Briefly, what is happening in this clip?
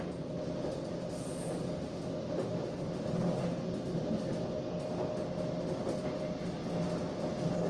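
Cabin running noise of a Korail Nuriro electric multiple unit at speed: a steady rumble and hum with scattered clicks from the wheels on the track.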